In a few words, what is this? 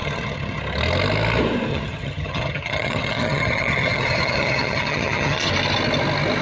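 backhoe loader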